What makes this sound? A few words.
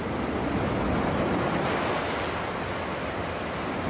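ambient noise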